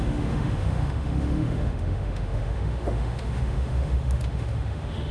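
A steady low rumble with a few faint, light clicks.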